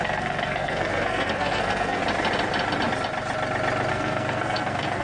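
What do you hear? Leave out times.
John Deere 3032E compact tractor's three-cylinder diesel engine running steadily as the tractor drives off the trailer and away.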